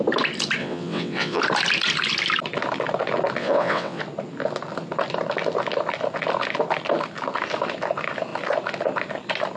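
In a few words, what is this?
sponge and soap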